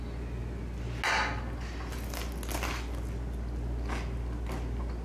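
A single loud crunch about a second in as a bite is taken from crisp peanut butter toast topped with pickles and sriracha, followed by faint crunching of chewing, over a low steady hum.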